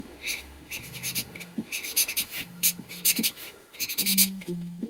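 Staedtler Lumocolor felt-tip marker writing on a spiral notepad's paper: faint, short scratching strokes of the tip as a few handwritten words are written.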